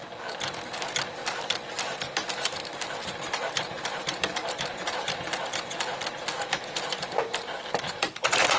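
Juki sewing machine stitching through grosgrain webbing and silpoly tarp fabric, a rapid, steady clatter of needle strokes. Near the end the stitching stops and there is a short, louder rustle as the nylon tarp is shifted.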